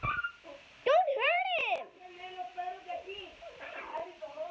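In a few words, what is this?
voice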